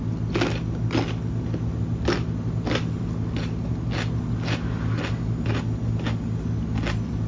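Chewing a mouthful of fresh celery topped with chicken salad, with sharp crunches about twice a second. A steady low hum sits underneath.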